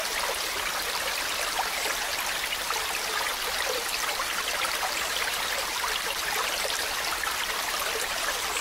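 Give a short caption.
Calm river water flowing steadily, with small trickles and splashes through it.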